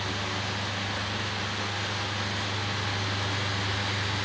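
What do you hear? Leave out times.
Wood-Mizer LT40 portable band sawmill running steadily: a constant low engine hum under an even hiss.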